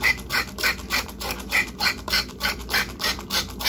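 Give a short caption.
Plastic trigger spray head on a soda bottle pumped rapidly, squirting water into a small sanitizer bottle.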